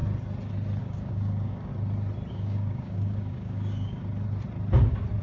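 A steady low hum that throbs about twice a second, with one dull thump about five seconds in.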